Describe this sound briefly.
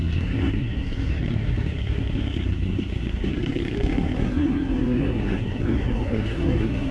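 Husqvarna FC350's four-stroke single-cylinder engine, ridden under load.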